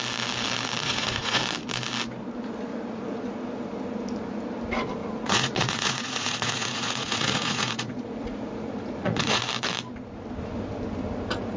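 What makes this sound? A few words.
MIG welder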